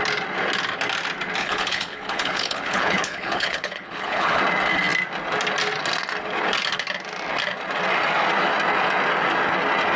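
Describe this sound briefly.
Glass marbles rolling and clattering through a plastic marble run, swirling around plastic funnel bowls. A steady rolling rattle with frequent sharp clicks as the marbles strike the track pieces and each other.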